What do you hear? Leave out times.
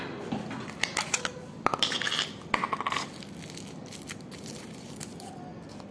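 Kitchen things being handled on a counter: scattered clinks, knocks and packaging rustles.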